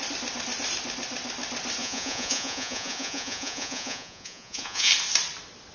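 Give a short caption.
Fischertechnik pinball machine.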